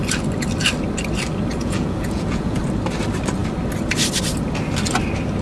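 Steady low hum inside a car, with a few scattered soft clicks and scrapes.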